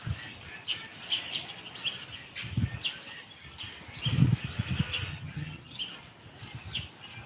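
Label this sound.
bird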